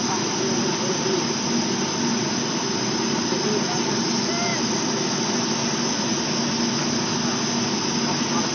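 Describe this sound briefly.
Steady outdoor background: a constant high-pitched hiss over a low even rumble, with a few faint short chirps.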